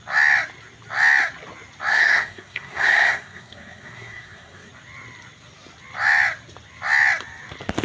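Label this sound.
animal call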